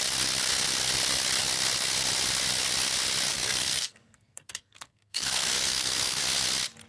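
Ridgid Octane 1/4-inch cordless impact driver on a 3 Ah battery, hammering at car lug nuts torqued to about 110. A long burst of rapid impacts lasts about four seconds. After a short pause with a few knocks, a second burst of about a second and a half follows.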